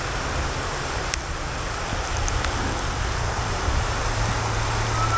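Wind buffeting the microphone, with a steady rush of river water running over a stone riffle.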